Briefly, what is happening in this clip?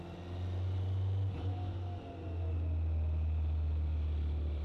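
BMW K1100LT's inline four-cylinder engine running under way, its note rising and falling with the throttle and dropping away briefly several times.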